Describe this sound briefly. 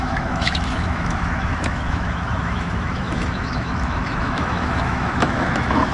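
Hobie Outback pedal kayak under way on calm water: a steady wash of water along the hull over a low rumble, with a few light clicks.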